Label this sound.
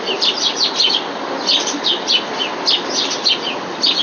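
birds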